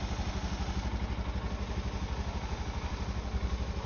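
Royal Enfield Scram 411's 411 cc single-cylinder engine running steadily with an even low pulse, in gear on its stand so the rear wheel and chain are turning.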